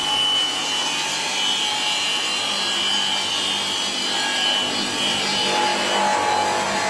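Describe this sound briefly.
A PVC foam board extrusion line running.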